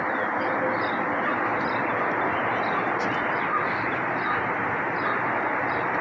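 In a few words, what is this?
animal call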